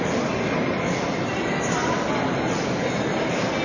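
Steady ambience of an indoor show-jumping arena: a continuous wash of crowd murmur and hall noise, with faint soft puffs repeating about every three-quarters of a second.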